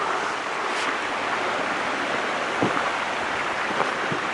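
Steady rush of flowing water, with a few faint knocks.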